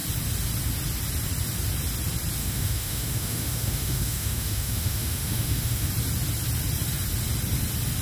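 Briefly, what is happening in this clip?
Coleman gas stove burner running at full flame, a steady hiss, as it heats a pot of water to the boil.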